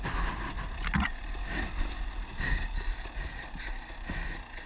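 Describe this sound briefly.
Dirt bike engine running and revving as the bike is ridden hard along a rough trail.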